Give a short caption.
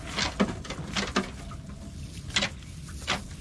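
Irregular sharp slaps and taps from a cast net full of small fish being handled on the wooden floor of a boat, about seven in all at uneven spacing.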